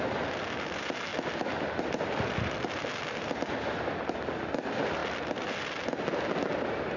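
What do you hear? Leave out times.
Aerial fireworks bursting in a dense, continuous crackle of many small reports from crackling stars, with a deeper bang now and then.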